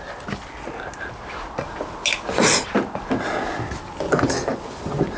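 Light handling noises on the van roof around the skylight while sealant is worked along its edge: scattered small clicks and knocks, with a short breathy hiss about two and a half seconds in.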